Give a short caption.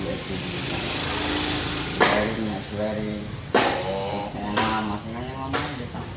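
People talking.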